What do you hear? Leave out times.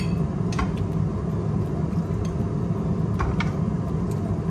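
A metal spoon clinking against a glass jar and a frying pan as pickled papaya is spooned from the pan into the jar: irregular sharp clinks over a steady low hum.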